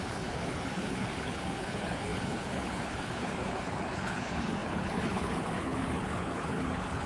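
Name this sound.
casino ambience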